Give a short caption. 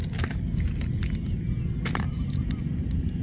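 Plastic-wrapped lollipops and sweets being picked up and handled, giving scattered crinkles and light clicks.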